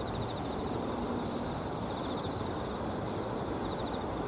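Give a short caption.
Riverbank ambience: a steady low background rush with insects chirping from the grass in fast, evenly repeated high pulse trains.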